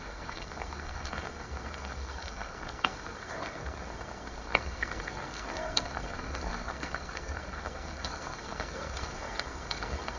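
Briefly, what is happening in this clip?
Pot of fish stew in tomato gravy bubbling faintly over a charcoal fire, with a metal spoon stirring it and ticking against the pot now and then.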